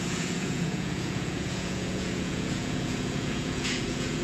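Industrial IMF drum coffee roaster running with a batch of beans tumbling inside: a steady drone of the drum and fans with a low hum. A brief hiss sounds about four seconds in.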